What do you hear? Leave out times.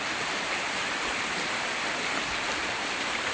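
Steady rush of river water.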